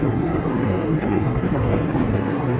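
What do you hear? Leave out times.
Jet airliner flying low overhead.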